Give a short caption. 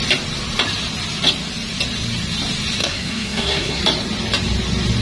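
Metal spatula stirring spice paste and chopped spring onions in a wok, with irregular clinks and scrapes of metal on the pan over a steady frying sizzle.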